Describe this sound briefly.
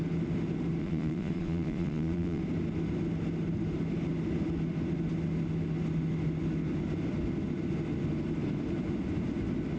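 Cabin noise of a Boeing 737-800 taxiing, its CFM56 jet engines at idle.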